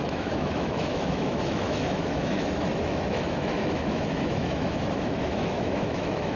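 Freight train's hopper cars rolling past close by: a steady rumble of steel wheels on the rails, with a clickety-clack as the wheels cross rail joints.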